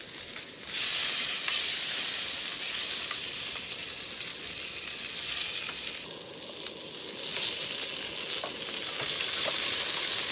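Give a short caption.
Hot dogs sizzling as they cook, a steady frying hiss that jumps in level several times.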